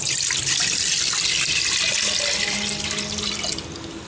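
Milk poured in a steady stream from a plastic jug into a metal cooking pot, splashing and gurgling, tailing off near the end as the pour stops.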